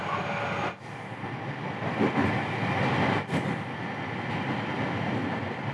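Rapid Marine Liner electric train running at speed, heard from inside the carriage: a steady rumble of wheels and running gear on the rails.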